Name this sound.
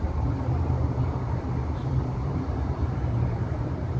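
ambient rumble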